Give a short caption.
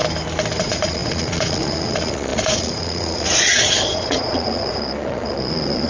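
Fine bird shot being poured into a chamber of an 1861 Navy cap-and-ball revolver's cylinder.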